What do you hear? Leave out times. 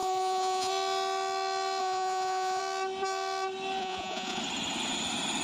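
WAG9 electric locomotive hauling a rake of BCNA covered wagons, with a steady rolling rumble of wheels on rail.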